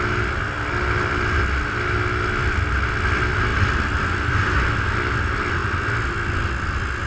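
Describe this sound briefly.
Motorcycle engine running steadily at cruising speed, recorded from on board, with heavy wind rumble on the microphone.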